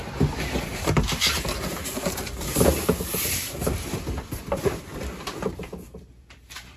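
Rustling and scraping handling noise with light knocks and crackles, starting suddenly and dying down near the end.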